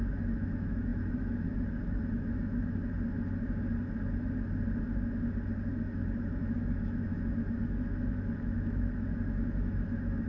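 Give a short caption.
Cessna 208B Grand Caravan's single turboprop engine and propeller in flight, heard inside the cockpit as a loud, steady drone that does not change.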